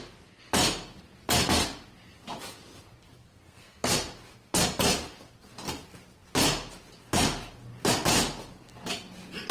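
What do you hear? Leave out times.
Punches landing on a free-standing reflex punching bag.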